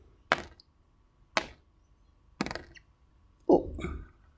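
Plastic dice knocking down one at a time onto a paper chart: four short, sharp clacks about a second apart, the last one fuller.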